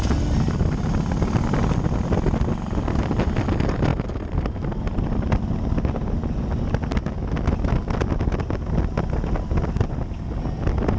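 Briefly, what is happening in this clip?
Wind buffeting the microphone of a motorcycle riding at road speed, a steady low rumble of wind and engine with constant gusty flutter.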